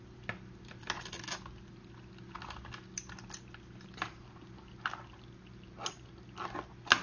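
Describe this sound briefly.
Live blue crabs moving in a plastic tub, their legs and claws knocking and scraping against the plastic and each other.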